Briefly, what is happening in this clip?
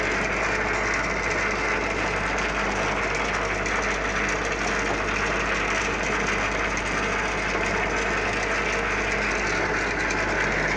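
Electric vibrating table for compacting concrete in paver-tile moulds, running with a steady mechanical hum and rattle.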